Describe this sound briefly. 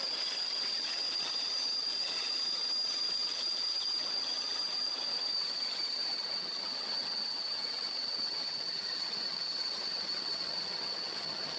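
Diesel locomotive hauling a freight train past.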